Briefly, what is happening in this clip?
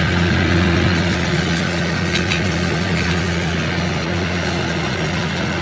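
Microwave oven being set and run: a few faint clicks.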